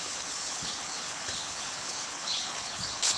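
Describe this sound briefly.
Small birds chirping again and again over a steady outdoor hiss, with light footsteps on pavement.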